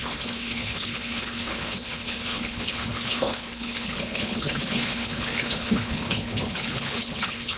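Kitchen tap running steadily onto raw chicken pieces in a stainless-steel mesh colander, the water splashing into a stainless-steel sink as the meat is rinsed. A faint steady hum sits underneath.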